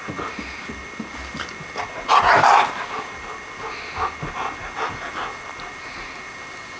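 A Doberman gives one loud yelp about two seconds in, then makes several faint squeaking whimpers.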